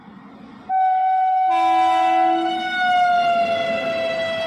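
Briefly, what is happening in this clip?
An Indian Railways electric locomotive sounds its horn in one long, loud blast as an express train passes at speed.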